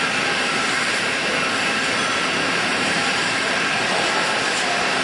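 Steady machinery noise in a wire mesh welding workshop: an even, continuous hiss and hum with a faint steady whine and no distinct strokes.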